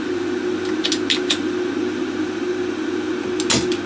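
Spring-loaded manual desoldering pump (solder sucker) being worked on a multilayer circuit board: a few light clicks around a second in, then one sharp snap about three and a half seconds in as the plunger fires to suck solder from blocked through-holes. A steady low hum runs underneath.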